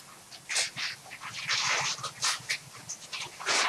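A dog chewing and tugging at a stuffed plush toy in its bed: irregular short bursts of chewing, snuffling and fabric rustling, the loudest about three-quarters of the way through.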